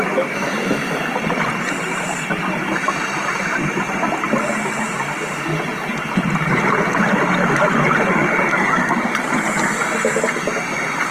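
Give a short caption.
Underwater noise heard through a dive camera's housing: a steady crackling, bubbling wash from scuba divers' exhaled breath.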